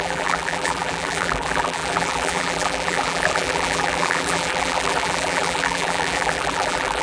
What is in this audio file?
A field recording of rain from my open bedroom window in the UK recorded on a Zoom H8
GSPARRY, Zoom H8